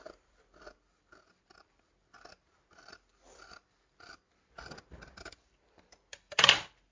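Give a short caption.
Large tailoring shears cutting through blouse cloth along a marked neckline.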